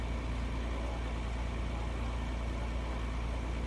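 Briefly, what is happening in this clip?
Bucket truck's engine idling steadily, keeping the boom's hydraulics running.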